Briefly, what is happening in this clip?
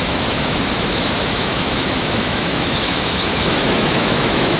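Steady outdoor background hiss with faint bird chirps now and then and a couple of small clicks.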